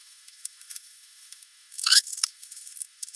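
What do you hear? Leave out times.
Scattered sharp metallic clicks and brief squeaks of tools and parts being handled as the clutch derby cover is fitted back onto a Harley-Davidson Evolution primary case and its screws are turned in.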